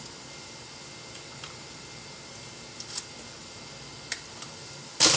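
Plastic breast-pump and bottle parts being handled and set down in a plastic basin: a few light clicks, then one louder, brief clatter about five seconds in, over a low steady hum.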